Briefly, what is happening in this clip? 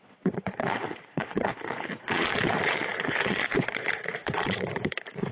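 Rocks and gravel clattering against the steel nozzle of a Model 625 HD P hand dredge as suction pulls them in, heard underwater.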